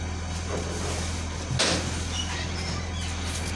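Ankara cotton print fabric rustling as it is folded in half and smoothed on a table. A single sharp knock comes about one and a half seconds in, over a steady low hum.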